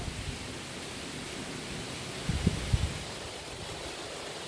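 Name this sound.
wind noise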